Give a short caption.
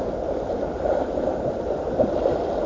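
Small sea waves washing and breaking against a rocky shore, a steady rushing and gurgling of water that swells and eases a little.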